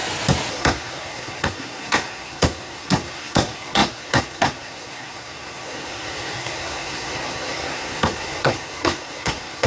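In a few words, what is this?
bamboo strikes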